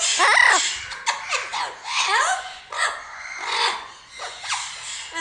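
Cockatoo giving a series of short chattering calls that glide up and down in pitch, the loudest about half a second in, with quieter gaps between.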